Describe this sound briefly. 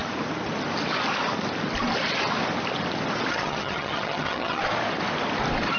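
Small waves washing against the rocks of a seawall.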